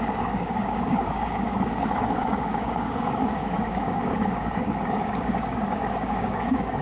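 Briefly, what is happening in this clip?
Shallow stream running over rocks, a steady babbling of water.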